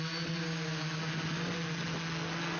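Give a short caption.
iDEAFLY IFLY-4S quadcopter's motors and propellers humming steadily in flight, the pitch rising and dipping a little now and then.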